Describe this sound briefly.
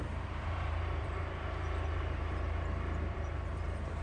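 Can-Am side-by-side UTV engine running at low speed on a dirt trail, its pitch shifting up and down with the throttle.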